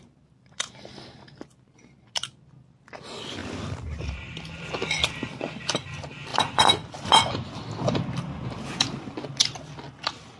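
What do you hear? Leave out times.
Crunching and crackling as a whole grilled duck is cut with a knife and torn apart by hand.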